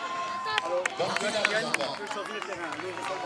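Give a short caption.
Many children's voices talking and calling out over one another.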